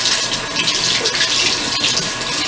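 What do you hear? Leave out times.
Bathroom sink faucet running steadily, its stream splashing over a makeup brush being rinsed under it by gloved hands.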